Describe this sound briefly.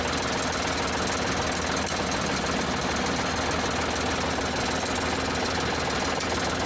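Tractor engine running steadily, with a few sharp clicks scattered through it.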